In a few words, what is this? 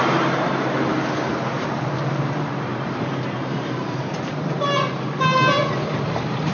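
vehicle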